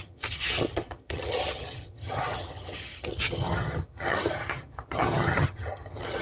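Bone folder rubbed along a fold in a cardstock file folder to crease it, in a series of short strokes about one a second.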